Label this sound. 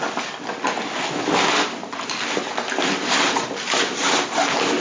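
fabric rustling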